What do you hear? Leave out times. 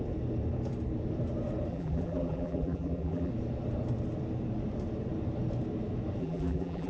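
783-series electric express train running at speed through a tunnel: a steady rumble of wheels and running gear with a low hum, and faint scattered clicks.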